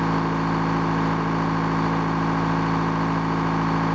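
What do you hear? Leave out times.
Detroit diesel engine powering a circle sawmill, running steadily at speed.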